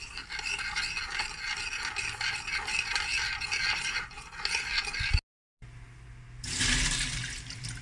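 A metal spoon scraping and stirring sauce in a ceramic bowl, with dense scratchy ticks for about five seconds. After a short break there is a steady low hum, and water splashes loudly for about a second onto shredded cabbage in a metal bowl.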